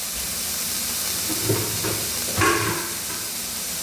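Diced smoked pancetta sizzling steadily in a hot non-stick frying pan, with a couple of brief knocks partway through.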